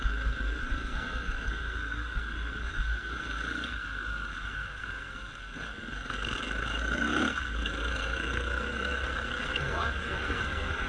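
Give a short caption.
Dirt bike engine running at a steady pitch while being ridden over rough grass, with low wind rumble on the helmet-camera microphone.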